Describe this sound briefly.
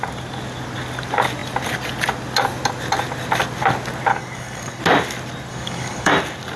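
A large kitchen knife chopping through skin-on wild boar meat onto a plastic cutting board.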